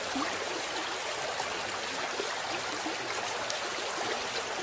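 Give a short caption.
Steady running-water sound, an even rush that neither breaks nor changes.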